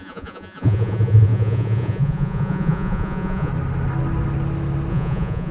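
Ducati Multistrada V4S motorcycle's V4 engine on its stock exhaust being started: a brief crank, then it catches just under a second in and runs at a steady idle.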